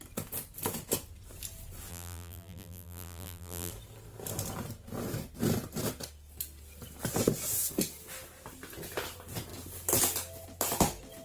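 Cardboard TV carton being handled and its sealing tape cut with a box cutter: scattered knocks, scrapes and rasping tears of tape and cardboard, the loudest about seven and ten seconds in, over a steady low hum.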